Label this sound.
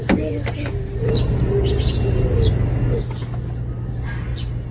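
sparrow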